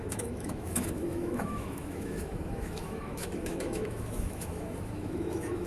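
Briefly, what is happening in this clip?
Pigeons cooing, soft low coos repeating on and off, with scattered light clicks.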